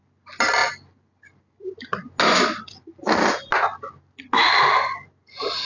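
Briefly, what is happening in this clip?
Close-miked eating sounds as rice and curry are eaten by hand: a series of short, wet, noisy bursts.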